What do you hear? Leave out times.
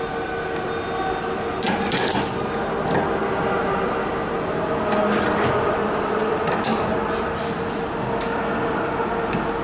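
Short metallic clinks and knocks as a Bosch common-rail diesel injector is handled in a steel bench clamping fixture and a wrench is fitted to its nozzle nut, over a steady workshop hum with a constant tone.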